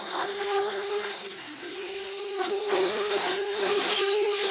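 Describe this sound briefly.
Battery-powered electric string trimmer running with a steady high whine, its line whipping and cutting grass with a crackling rasp.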